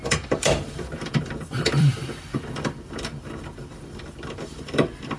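Ratchet wrench clicking in irregular runs as an 8 mm bolt holding the trunk floor panel is undone, with a sharp metallic click under a second in.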